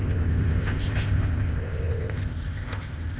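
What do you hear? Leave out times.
Toyota LandCruiser 79 series V8 turbo-diesel running as it tows a caravan.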